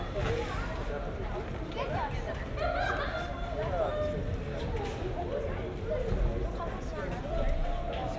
Weidengasse, Köln - Friday evening street live
ambience in Weidengasse, Köln, Friday evening, in front of a restaurant, preparations for a wedding